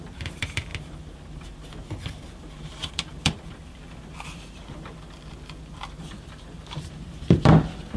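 Stiff galvanized steel wire being bent by hand around a cone mould held in pliers: scattered light clicks and scrapes of wire on the mould and the pliers. About seven and a half seconds in, a loud knock as the pliers are set down on the bench.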